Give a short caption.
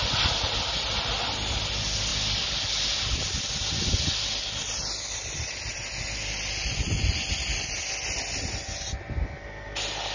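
Gravity-feed air paint spray gun hissing steadily as it sprays paint.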